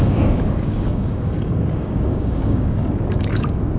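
Steady wind noise on the microphone out on open water, with a brief cluster of sharp clicks about three and a half seconds in.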